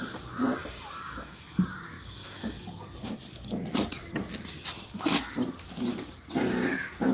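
Lhasa apso puppies playing, making short, low vocal sounds in scattered spurts. Two sharp knocks, the loudest sounds, come a little over a second apart around the middle.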